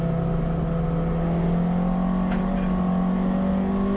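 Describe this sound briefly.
Alfa Romeo Giulia Ti's twin-cam four-cylinder engine accelerating hard, heard from inside the cabin.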